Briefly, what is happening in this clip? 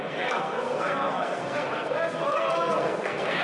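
Indistinct voices in a large hall: several people calling out and talking at once, with some drawn-out calls, all well away from the microphone.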